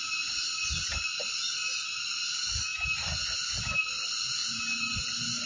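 Steady hiss throughout, with a few soft knocks and taps as a small plastic water tub is handled and set into a bird cage.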